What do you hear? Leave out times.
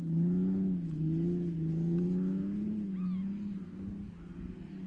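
Car engine revving hard and continuously.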